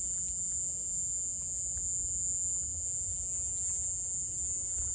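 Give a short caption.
Night insects, crickets, trilling steadily at a high pitch without a break.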